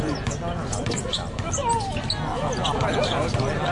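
A basketball bouncing a few times at an irregular pace on a hard court, over the steady chatter and calls of a crowd of students.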